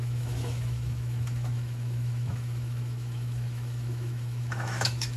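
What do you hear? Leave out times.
Ground beef and chopped onion frying in a skillet: a faint sizzle with scattered sharp pops and crackles, a handful over the stretch, over a steady low hum.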